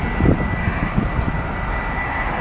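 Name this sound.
jet engine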